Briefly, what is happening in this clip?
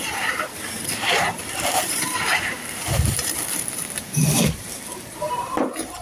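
Dry, gritty red sand-cement with small stones scooped up by hand and poured back onto the heap through the fingers: irregular crunching and trickling.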